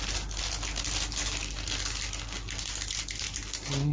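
Crinkly rustling of plastic packaging being handled: dense, irregular crackles, as when small kit parts are picked out of their plastic bags.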